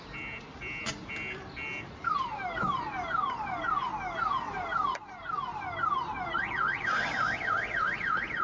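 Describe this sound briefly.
Car alarm siren cycling through its tones.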